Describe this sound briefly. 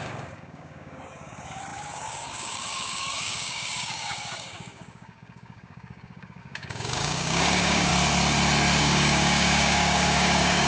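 Harbor Freight Predator 212 single-cylinder engine on a small tractor running as the tractor works through water, its note shifting up and down with throttle and load.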